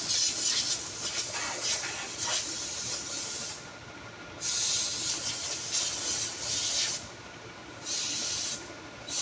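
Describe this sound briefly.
Steady hiss with a low hum and a thin, steady high whine running under it, with scattered small handling knocks.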